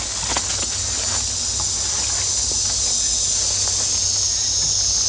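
Steady high-pitched insect chorus, with scattered short rustles and soft clicks from a young monkey moving through dry leaves and clambering on a plastic bucket.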